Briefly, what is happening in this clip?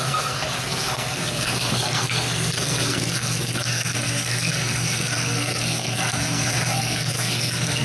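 Indoor stainless steel water wall running: a steady rush and splash of water falling down the panel into the stone-filled basin, with a low steady hum underneath.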